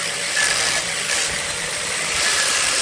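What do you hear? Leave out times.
Bosch angle grinder with a sanding drum running steadily against a wooden vase turning on a lathe: a motor hum whose pitch wavers slightly, over a continuous hiss of abrasive on wood.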